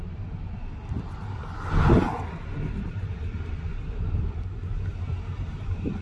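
A car driving slowly, heard from inside the cabin with a window open: a steady low rumble of engine and tyres. A short, loud rush of noise comes about one and a half seconds in.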